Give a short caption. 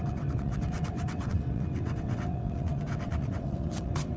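A pencil sketching on sketchbook paper: intermittent light scratching strokes in short bursts, over a steady low background hum.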